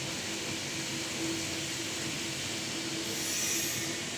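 PVC film slitting and rewinding machine running: a steady mechanical whir and hiss with a constant tone, and a higher hiss joining about three seconds in.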